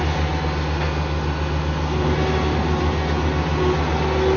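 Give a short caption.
Caterpillar tracked hydraulic excavator working.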